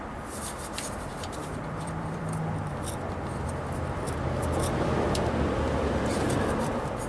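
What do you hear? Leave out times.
Scattered light clicks and taps of hand work fitting a cover plate over the rear freeze plug hole of a Cummins 6BT engine block.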